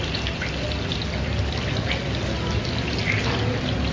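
Hot oil sizzling with scattered small pops and crackles: a ground onion, ginger and garlic paste frying in a pot, with rohu fish steaks shallow-frying in the pan beside it.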